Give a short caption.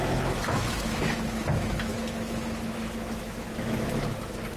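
Steady rain falling on a paved driveway, swelling in a few louder spells, with a pickup's engine running as a low steady hum underneath.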